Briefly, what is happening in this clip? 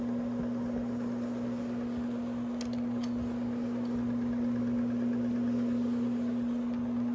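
Rotary floor machine running as it scrubs carpet, its motor giving a steady unbroken hum.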